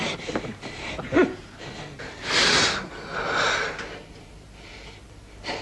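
A man breathing heavily in short sharp breaths. The loudest comes about two and a half seconds in, with a weaker one about a second later.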